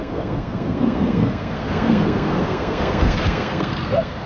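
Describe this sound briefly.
River water rushing and splashing loud around an inflatable raft, with wind buffeting the microphone.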